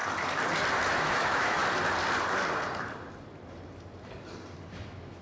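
Audience applauding, loud for about three seconds and then dying away.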